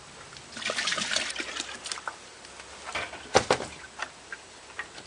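Sugar syrup splashing into a bee feeder for about a second, then several sharp knocks and clinks as the feeder and containers are handled.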